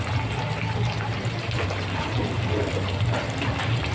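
Pieces of pork sizzling in a wok, with small scattered crackles over a steady low hum.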